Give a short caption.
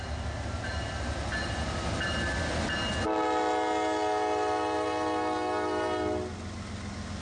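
Norfolk Southern freight locomotives (GE D9-44CW and ES44DC diesels) passing close by with a steady rumble of engines and wheels.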